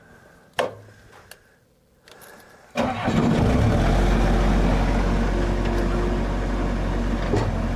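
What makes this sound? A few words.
skid steer engine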